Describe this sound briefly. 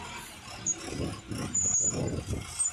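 Self-loading concrete mixer truck's diesel engine running while its loader arm lifts and lowers the bucket.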